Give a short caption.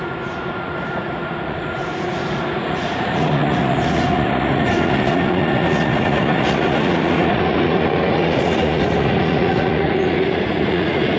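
Diesel-hauled freight train of hopper wagons approaching and rolling past on a curve.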